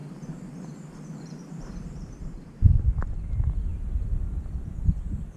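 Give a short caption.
Insects trilling steadily in summer woodland, with a few faint chirps.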